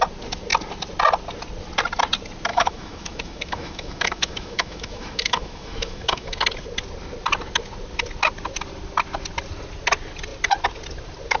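Irregular small metal clicks and ticks, a few a second, from a folding hex key working the screws that hold a loudspeaker's mid-range driver in its wooden baffle.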